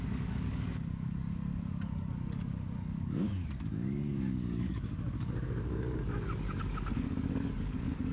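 Motorcycle engines running at low speed, led by the Aprilia Dorsoduro 750's V-twin as the group rolls off slowly. About three and a half seconds in there is a brief rise and fall in engine pitch.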